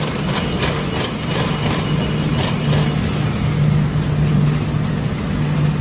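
Steady low hum and road noise of a car driving, heard from inside the cabin.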